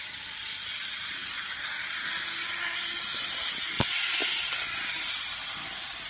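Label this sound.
hiss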